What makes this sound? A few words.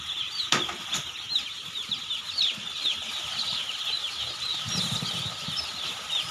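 chicks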